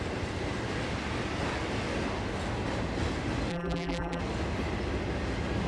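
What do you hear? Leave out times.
Union Pacific intermodal freight train rolling past: trailer-carrying flatcars and double-stack container well cars clattering steadily over the rails.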